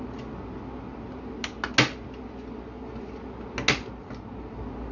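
Sharp plastic-and-metal clicks as a replacement LCD screen in its metal frame is pressed onto an Audi TT speedometer's circuit board. Three clicks come close together about two seconds in, the last the loudest, then a quick pair nearly two seconds later.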